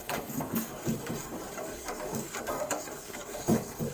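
Steel spoon stirring tea in a steel saucepan, scraping and clinking against the pan's sides and bottom in a quick, irregular run of clicks.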